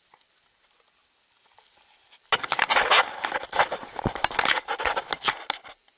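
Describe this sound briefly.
Two spells of rustling and crackling handling noise.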